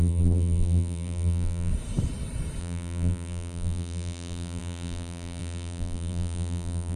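Embraer KC-390 military transport's twin turbofan engines heard as a steady, rough low rumble.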